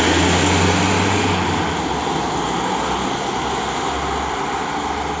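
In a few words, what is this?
emergency siren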